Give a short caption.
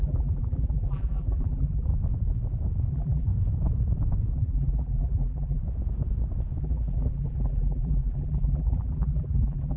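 Wind buffeting the microphone of a camera rigged on a parasail tow bar in flight, a steady low rumble with an irregular flutter.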